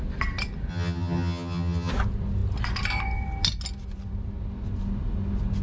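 Metal hand tools and pipe fittings clinking and clanking together, several knocks with short metallic ringing, over a steady low machinery hum.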